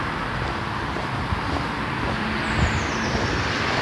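Steady outdoor street noise, with road traffic running in the background.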